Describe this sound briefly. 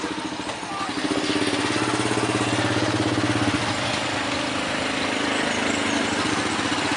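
A small engine running steadily with a fast even pulse.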